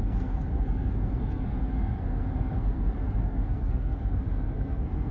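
Steady road noise of a moving car heard from inside the cabin: a constant low rumble of tyres and engine at driving speed.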